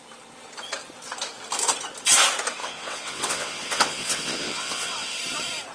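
Giant mechanical street-theatre dragon working, with an engine running under scattered clicks and clanks. About two seconds in there is a short, loud burst of hiss, and near the end a few brief squeaks.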